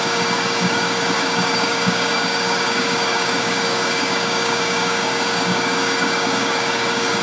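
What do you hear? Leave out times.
Vacuum cleaner running steadily.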